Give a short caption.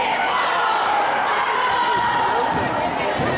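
Basketball bouncing on a hardwood gym floor during play, with many short knocks and the steady chatter of spectators, echoing in a large gym.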